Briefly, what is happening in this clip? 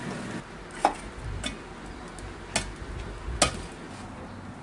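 Charcoal being stirred in a brick grill.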